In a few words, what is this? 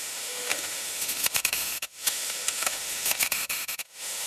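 cordless driver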